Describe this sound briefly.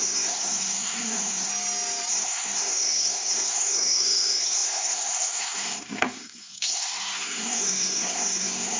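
Handheld electric angle grinder with a sanding disc, running steadily as it sands a wooden board, its high motor whine wavering in pitch as the disc is pressed and moved along the wood.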